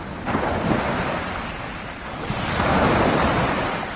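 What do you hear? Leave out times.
Small sea waves breaking and washing up a sandy beach.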